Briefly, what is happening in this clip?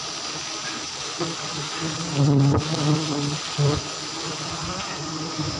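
A swarm of disturbed giant honeybees buzzing in a dense, steady hum as their colony is cut from the tree. Repeated rustles and knocks from branches and leaves come through the buzz.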